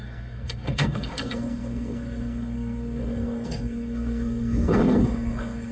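A sharp click about a second in, then a faint steady electric hum on one pitch, with a short louder sound just after five seconds. This fits a truck's ignition being switched on before starting.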